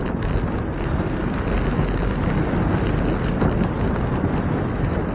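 Steady wind rushing over a moving bicycle camera's microphone as the bike rides along, loudest in the low range.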